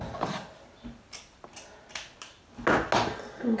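String and craft materials being handled on a table: a series of short scratchy rustles, then two sharp clacks in quick succession about three seconds in, the loudest sounds. A woman's voice starts speaking near the end.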